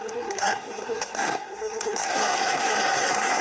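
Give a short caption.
Stick-welding arc on a steel I-beam, crackling and spitting.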